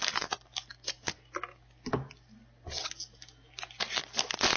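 Foil wrapper of a Panini Prizm trading-card pack crinkling and crackling in the hands. There are two dense bouts, the first at the start and the second from about two and a half seconds in, with a few scattered clicks between them.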